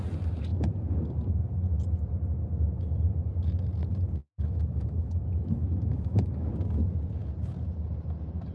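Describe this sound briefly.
Car driving on wet roads, heard from inside the cabin.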